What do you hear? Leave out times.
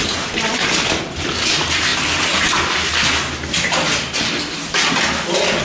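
Footsteps wading through shallow water, irregular splashing and sloshing with each step.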